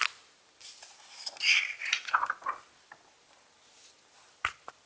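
Glossy picture-book page being turned by hand: two sharp taps as the page is gripped, a soft paper rustle as it slides over, and a single click near the end.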